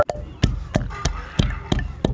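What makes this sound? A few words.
mortar and pestle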